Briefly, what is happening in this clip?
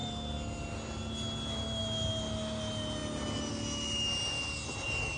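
Phase 3 F-16 radio-controlled model jet flying low past.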